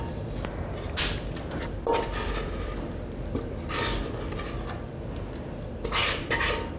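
Brownie batter being spooned out of a stainless steel mixer bowl into a baking tin: faint scraping and a few light clicks of the utensil against the bowl.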